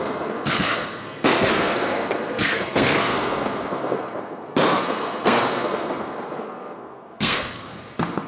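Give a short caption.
Aerial fireworks shells bursting in quick succession in a professional display.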